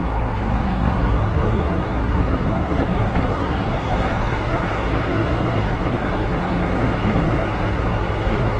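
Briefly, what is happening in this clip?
Cabin noise of a Keihan 8000 series electric train running along the line: a steady rumble of wheels and running gear with a faint whine over it.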